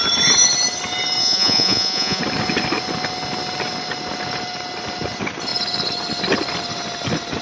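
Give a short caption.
Motorcycle riding slowly through freeway traffic.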